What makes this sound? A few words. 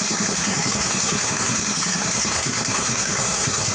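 small engine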